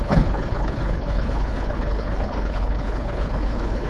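Hino FH truck's diesel engine idling steadily, with a single thump about a third of a second in.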